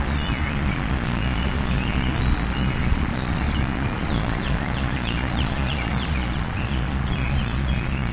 Arboretum Park Bench
free use
park field recording H6 Zoom stereo
ambient, bench, field, park, recording, trees